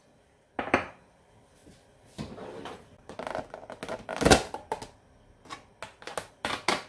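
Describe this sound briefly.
Irregular knocks, taps and clatters of kitchenware handled on a countertop, with a metal grater, ceramic plates and plastic food-storage containers being set down and opened.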